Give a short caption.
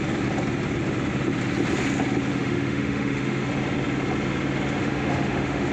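Mahindra Jeeto mini truck's engine running steadily under way, heard from inside the cab.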